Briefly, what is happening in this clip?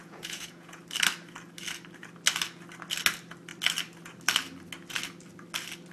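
Hand pepper mill grinding peppercorns.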